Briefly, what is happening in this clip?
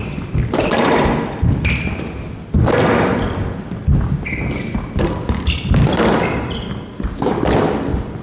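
Squash rally: a string of sharp, reverberating cracks as rackets strike the ball and it hits the walls.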